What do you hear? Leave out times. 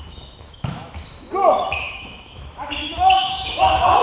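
Indoor volleyball rally: several sharp hits of hands and arms on the ball, with players' voices calling out over them, all ringing in a large sports hall.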